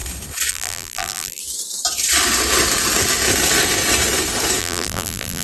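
Meat sizzling on the wire grate of a charcoal kettle grill, the hiss growing louder about two seconds in as fat flares up over the coals, with light clicks of metal tongs turning the meat.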